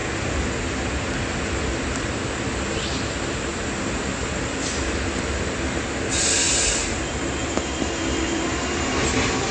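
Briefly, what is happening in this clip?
A train running with a steady rumble.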